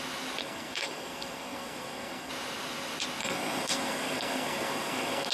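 A stiff sheet of card is handled and pierced with a needle to make a hole. There are a handful of faint, sharp ticks and clicks, irregularly spaced, the loudest about a second in and near the end.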